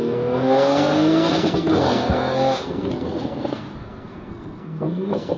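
Audi RS5's twin-turbo V6, with 034 Motorsport downpipes and an AWE Touring exhaust, accelerating hard, heard from inside the cabin. The note rises steadily for about three and a half seconds, then drops away and gets quieter as the throttle closes, with a short blip of revs near the end.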